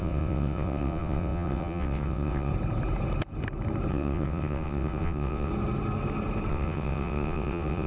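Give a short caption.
Wind buffeting and tyre noise on the microphone of an action camera riding on an e-mountain bike descending a paved mountain road at speed. The rumble is loud and steady.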